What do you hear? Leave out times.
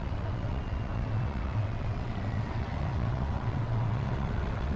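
City street traffic.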